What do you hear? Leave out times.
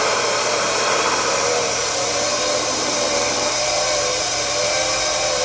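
Miniature hobby lathe running steadily while turning a brass workpiece: an even whir with a slightly wavering motor whine and a low hum.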